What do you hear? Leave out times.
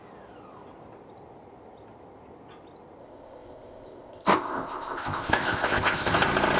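Volvo 245's carbureted B23A 2.3-litre four-cylinder engine running steadily with a strong low hum.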